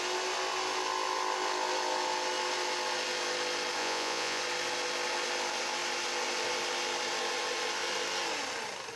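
Handheld electric woodworking power tool switched on, its motor running at a steady high whine, then winding down with falling pitch near the end.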